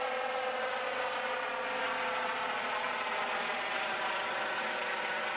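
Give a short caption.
Eurocopter EC135 helicopter's twin turbines and rotors running loudly as it flies low overhead and climbs away, a steady whine whose pitch lines sweep slowly as the aircraft passes.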